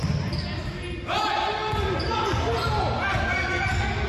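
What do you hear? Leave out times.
Basketball game in a large gym: a basketball dribbled and bouncing on the hardwood court with repeated thuds, under players' voices and shouts that echo in the hall.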